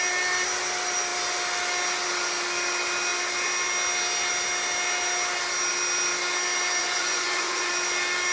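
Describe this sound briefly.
Handheld electric wood router running at full speed, cutting into MDF board with a loud, high whine.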